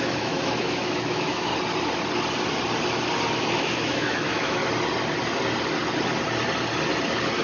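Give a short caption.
Metro-North M3 electric railcar standing at the platform, its onboard equipment running with a steady hum and hiss.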